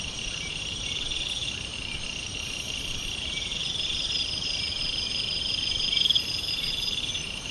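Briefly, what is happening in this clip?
Night insects calling.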